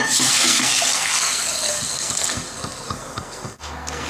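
Water running into a bowl of whole mung beans for rinsing, a loud hiss at first that tails off after about two and a half seconds.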